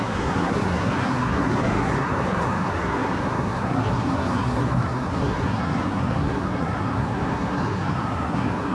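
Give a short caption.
Steady city street traffic: cars running along the road with an even rumble of tyres and a low engine hum.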